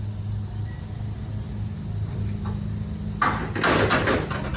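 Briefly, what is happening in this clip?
Pieces of scrap metal knocking and clattering as they are handled.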